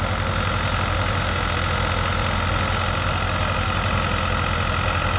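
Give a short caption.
Tractor-driven thresher running steadily under load as crop is fed in: the tractor's diesel engine and the spinning threshing drum and fan make a loud, continuous drone with a steady high whine over it.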